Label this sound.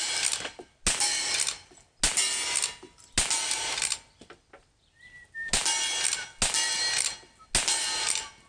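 rifle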